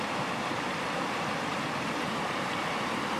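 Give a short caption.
Shallow mountain river rushing over rocks and small rapids, a steady, even rush of water.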